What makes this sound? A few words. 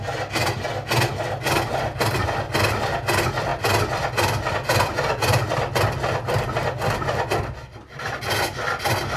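pole lathe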